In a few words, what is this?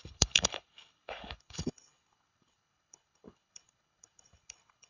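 remote control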